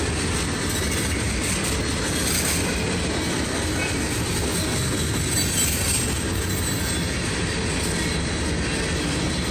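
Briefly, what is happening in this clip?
Freight cars of a mixed manifest train rolling past at close range: a steady, loud rumble of steel wheels on the rails that does not let up.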